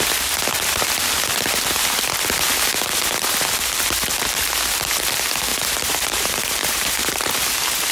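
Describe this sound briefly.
Heavy rain falling on an umbrella overhead: a steady hiss of rain with many sharp, close drop strikes on the canopy.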